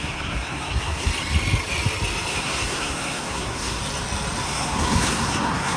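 Traxxas TRX-4 RC crawler's electric motor and drivetrain whining thinly as it drives over dirt, the whine falling slightly and fading after a couple of seconds, over a low uneven rumble. Hiss rises near the end.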